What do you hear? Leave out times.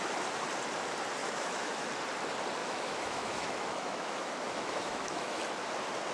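Stream water rushing steadily, an even, unbroken hiss.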